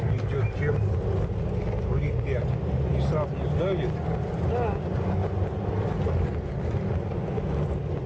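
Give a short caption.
Cabin drive noise of a VAZ-2120 Nadezhda on a dirt track: a steady low engine and road drone with the hum of its Forward Professional 139 mud tyres, which the occupants find much quieter than the VLI-5 tyres it had before.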